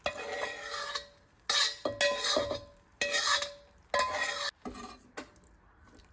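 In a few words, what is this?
cookware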